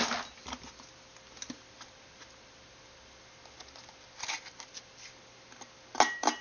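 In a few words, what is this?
drill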